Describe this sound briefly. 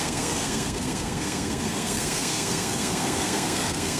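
Steam train running at speed, heard from on board: a steady rush of wheels on the rails and wind.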